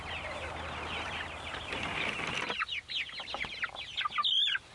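Young white meat chickens peeping and cheeping continuously in many short, falling calls. A steady hiss lies under the first half and stops about two and a half seconds in, and one louder, higher squawk stands out about four and a half seconds in.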